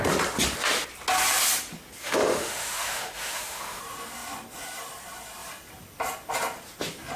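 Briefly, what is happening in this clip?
Hand brush sweeping across rough-sawn oak boards in repeated, irregular strokes, with a few sharp knocks of wood on wood as the boards are handled.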